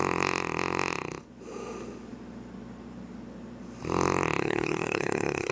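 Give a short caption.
A sleeping mastiff snoring.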